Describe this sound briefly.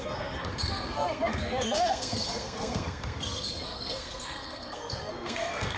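Basketball dribbled and bouncing on a hardwood gym floor, with sneakers squeaking and people's voices, all echoing in a large gym.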